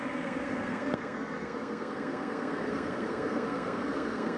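Philips HD9357 electric kettle heating water, a steady hiss from the water as the 2200 W element heats it. It is the sign that the repaired base connector now passes power.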